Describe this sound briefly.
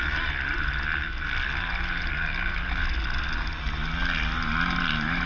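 Off-road vehicle driving along a dirt trail, heard from a camera mounted outside on its door: a steady low rumble of wind on the microphone with engine and tyre noise.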